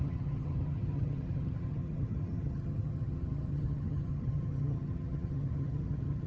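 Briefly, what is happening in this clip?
Airbus A350-941's Rolls-Royce Trent XWB-84 engines running at low taxi thrust, heard inside the cabin as a steady low rumble with a faint whine on top.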